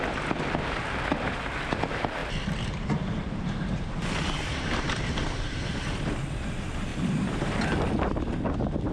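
Wind buffeting the microphone of a camera mounted on a mountain bike riding fast off-road, with a steady rumble of knobby tyres over dirt and grass and scattered small knocks from the bike.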